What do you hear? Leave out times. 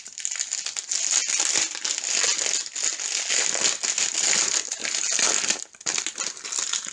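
Clear plastic packaging crinkling as it is handled.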